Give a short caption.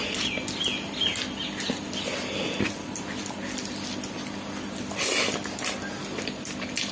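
Close-up mouth sounds of a person chewing and eating rice by hand, with many small wet clicks and smacks.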